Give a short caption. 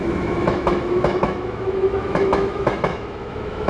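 A Hankyu electric train passes through a level crossing. Its motor whine rises steadily in pitch over most of the passage, and its wheels click over the rail joints.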